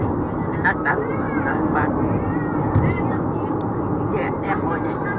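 Steady road and engine noise inside a moving car's cabin at freeway speed, with high, sliding voice sounds over it.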